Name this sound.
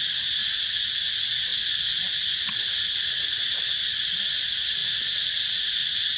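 insects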